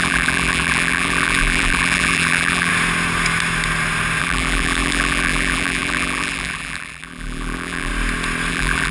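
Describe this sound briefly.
Single-cylinder KTM enduro motorcycle engine running while riding, its pitch rising and falling with the throttle, under a steady rush of wind on the helmet-mounted microphone.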